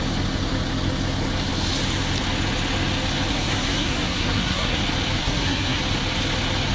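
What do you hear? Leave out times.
Fire engine aerial ladder truck's diesel engine running steadily while the ladder's hydraulics are worked.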